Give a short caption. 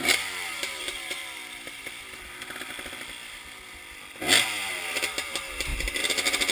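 Two-stroke Husqvarna enduro motorcycle being ridden over rough ground, its engine revving up and down again and again.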